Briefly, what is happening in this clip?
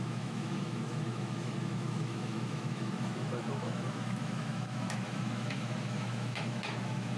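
A steady low mechanical hum over a constant background noise.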